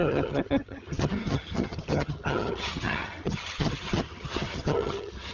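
A man's wordless, drawn-out vocal sounds, not speech, mixed with scattered knocks and scuffs.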